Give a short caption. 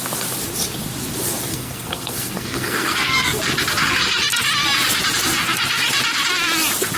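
Adélie penguins calling in a breeding colony.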